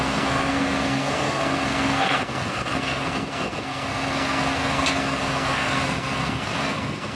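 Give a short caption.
Komatsu PC30 mini excavator's diesel engine running steadily while the machine is worked.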